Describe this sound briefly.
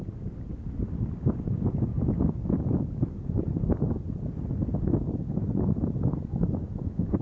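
Wind buffeting the microphone in irregular gusts, a rough low rumble throughout.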